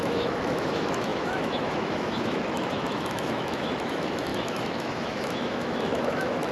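Steady outdoor background noise by a river, with a few faint, short bird chirps.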